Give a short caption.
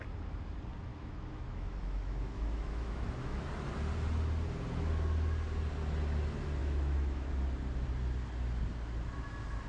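City street traffic.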